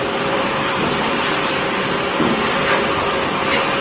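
Steady room background noise: an even hiss with a faint, constant electrical hum.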